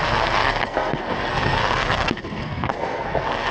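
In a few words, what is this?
fireworks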